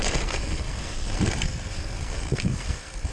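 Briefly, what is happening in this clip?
Wind buffeting the microphone of a handlebar-mounted camera on a bicycle moving at about 18 km/h, with tyre noise and a few knocks from the bike over paving.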